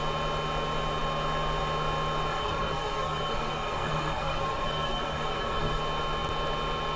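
Steady electrical hum and hiss with a thin, constant high whine; no distinct tool or handling sounds stand out.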